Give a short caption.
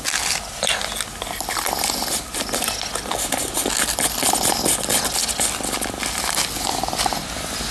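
A cat eating, with quiet chewing and crunching and scattered small clicks.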